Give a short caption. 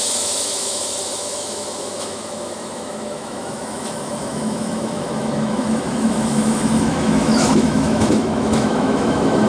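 A ČD class 471 CityElefant double-deck electric unit pulling out of the station.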